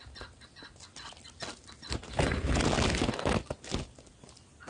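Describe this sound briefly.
Chukar partridge calling in a fast, even series of short notes.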